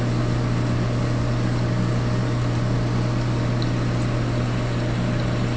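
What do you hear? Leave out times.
Steady low hum over a constant hiss from a reef aquarium's running pumps and circulating water.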